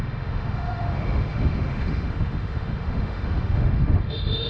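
Wind buffeting the microphone over the low rumble of a motorbike riding through a street with scooter traffic. A brief high-pitched tone sounds near the end.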